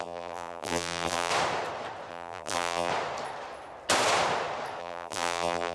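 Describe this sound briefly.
Gunfire at a shooting range.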